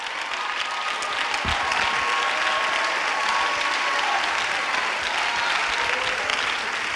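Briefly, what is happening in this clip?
A congregation applauding.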